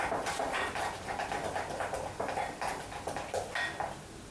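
Spoon stirring thick gram-flour batter in a glass bowl: quick repeated wet strokes and light scrapes of the spoon against the glass, about four or five a second, with a sharper click near the end as the stirring stops.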